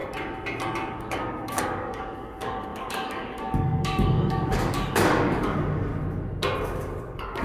Saint-Aubin-lès-Elbeuf, France - Footbridge
We are both playing with a metallic footbridge.
19 September 2016